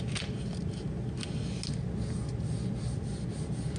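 A sheet of paper being folded and pressed down by hand: faint rustling with a few short, crisp crinkles, the sharpest about half a second in and another just before two seconds.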